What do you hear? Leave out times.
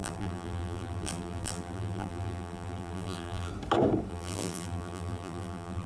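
Small screwdriver clicking against a terminal screw in a three-pin mains plug as it is tightened, a few sharp clicks.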